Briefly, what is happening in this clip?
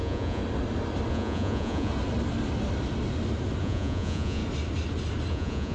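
Freight train of covered hoppers, tank cars and flatcars rolling past at speed: a steady, loud rumble of wheels on rail.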